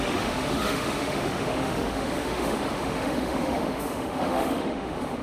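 Bucharest Metro train running through a station: a loud, steady rumble of wheels on rail that starts to fade near the end as the train moves off.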